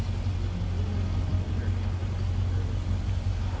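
Steady low rumble of a car driving, engine and tyre noise heard from inside the moving vehicle.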